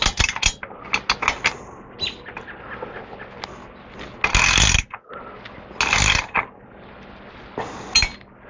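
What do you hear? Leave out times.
Ratchet wrench clicking in irregular bursts of quick turns as bolts are tightened into a steel frame.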